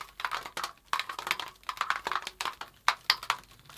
Plastic rustle
I created this sound to mimic the sound of soldiers walking, only the sound of their gear moving and rattling. I created it moving some electric cables :)
plastic, walking, weapons, rattling, uniform